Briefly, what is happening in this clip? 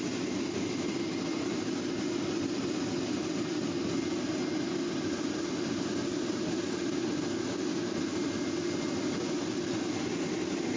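A ⌀70 LDPE blown film extruder line running in production: a steady, loud, unchanging machine drone.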